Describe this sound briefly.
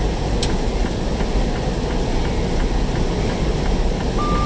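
Steady road and engine noise inside a vehicle cab at highway speed, heavy in the low end.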